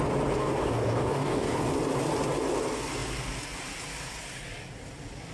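Automatic car wash's red cloth brushes scrubbing over the car's body and windows with water spraying, heard from inside the closed car. The scrubbing is loud and steady, then falls away about three seconds in to a quieter spray of water.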